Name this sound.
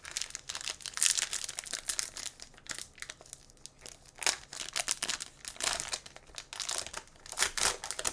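card pack wrapper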